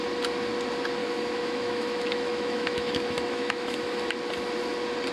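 Light plastic clicks and taps as control knobs are fitted onto a DAB radio's front panel, over a steady background hum with a constant whine.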